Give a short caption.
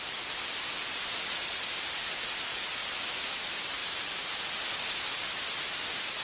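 Loud, steady static hiss, even and unbroken, strongest in the treble, with no other sound heard through it.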